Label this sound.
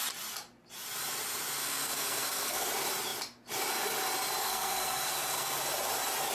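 cordless drill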